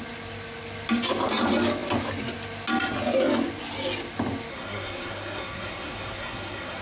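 A cooking spoon stirring a pot of vegetables in water, with several scrapes and knocks against the pot in the first half, then a quieter stretch with a steady low hum.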